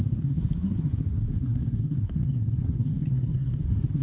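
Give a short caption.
Motorcycle traffic passing close by, a steady low rumble of small engines, with a few faint clicks.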